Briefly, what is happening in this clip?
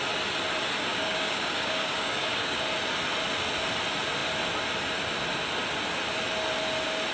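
Steady jet turbine running: an even rushing roar with a high whine over it and a faint tone that comes and goes.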